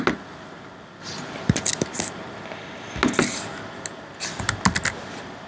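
Computer keyboard and mouse being worked: scattered sharp clicks and key taps, some in quick runs of two or three, with a short hiss near the end.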